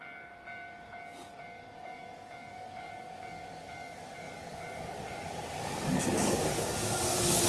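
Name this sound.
level crossing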